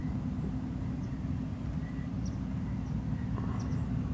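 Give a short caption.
Outdoor ambience at a pond's edge: a steady low rumble, with short faint high chirps scattered through it.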